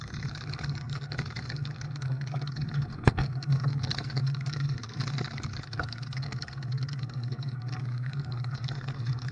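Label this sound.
vehicle engine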